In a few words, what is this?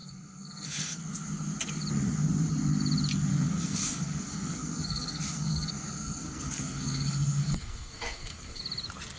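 insects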